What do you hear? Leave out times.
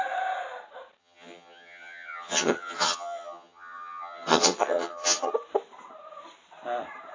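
Rooster crowing and clucking at close range, with groups of sharp clicks in between.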